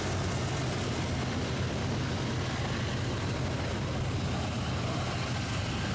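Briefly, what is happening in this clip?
Freight train passing close by.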